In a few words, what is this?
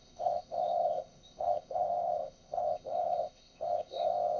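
dove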